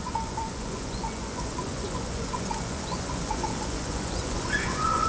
Soundscapes > Nature
mosquitos arise la vilaine meadow
Large summer meadow, late afternoon, mosquitos arrival. Faraway kids voices, orthopteras, few birds, sheep's bell....and other discreet presences (buzzard, frog). Long ambience, you can ear foregreound mosquitos arrival (well, I think they are mosquitos). Only some of them at the begining and then plenty! And then they stop. Funny to note that they sound less and less high pitch as time is passing by. The recording is long enough to experience the whole moment.